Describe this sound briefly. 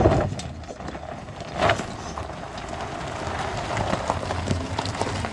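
Electric four-wheel-drive hub-motor ATV driving over rocky gravel on battery power alone, with no engine running: tyres crunching over stones.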